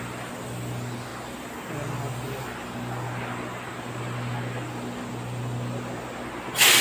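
A steady low machine hum that drops out and comes back a few times. About six and a half seconds in, a loud rushing hiss starts abruptly: compressed air blowing from an air hose at a plaster toilet mould.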